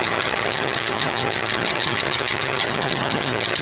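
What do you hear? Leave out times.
Ford 2110 tractor's diesel engine running steadily as it pulls a drum core aerator through the turf.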